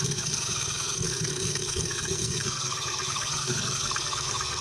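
Electric starter cranking a Cison L4-175 miniature four-cylinder flathead engine, a steady mechanical whir that starts abruptly, with the engine turning over but not catching. The owner takes it to be flooded.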